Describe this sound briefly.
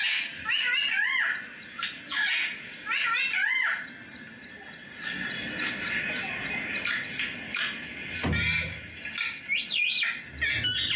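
Indian ringneck parakeet calling in several bursts of short, wavering screeches that rise and fall in pitch.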